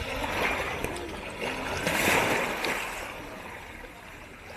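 Small sea waves lapping and washing at the water's edge, with one louder wash about two seconds in that then fades.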